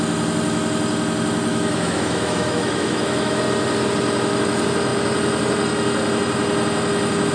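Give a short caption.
Heavy diesel engine idling steadily at constant speed, likely the wheeled crane's engine powering its hydraulics while it lifts precast concrete elements.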